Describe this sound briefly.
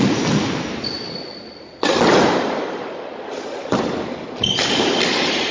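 Squash rally.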